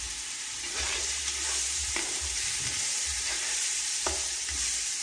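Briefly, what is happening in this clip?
An onion, tomato and spice mixture frying in hot oil in a pan, with a steady sizzle, while a spoon stirs it and knocks and scrapes against the pan at irregular moments. An uneven low rumble runs underneath.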